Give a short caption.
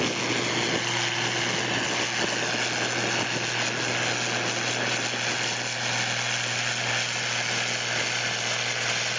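Farm tractor's diesel engine running hard under full load, pulling a weight-transfer sled in a tractor pull.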